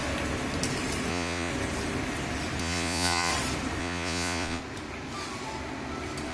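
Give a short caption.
Metal spatula stirring and scraping thick spinach paste in a steel kadai as it is fried down, with a few sharp clinks of the spatula against the pan.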